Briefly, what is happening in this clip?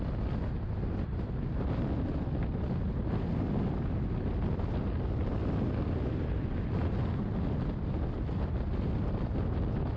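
Steady road and wind noise of a car travelling at speed: a low tyre rumble under rushing wind.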